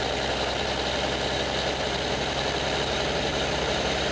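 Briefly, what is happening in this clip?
Heavy truck's diesel engine running as the truck drives along, heard close to a front wheel with tyre and road noise.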